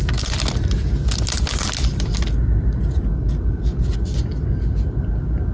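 Foil trading-card pack wrapper crinkling as the stack of cards is pulled out, stopping about two and a half seconds in. After that come faint, scattered soft ticks as the cards are slid through the hands.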